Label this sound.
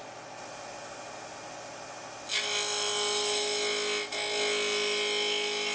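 wood lathe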